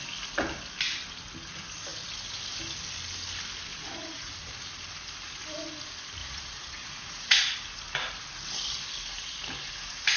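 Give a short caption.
Sliced onions sizzling steadily in hot oil in a pot, with a wooden spoon stirring them and now and then knocking sharply against the pot.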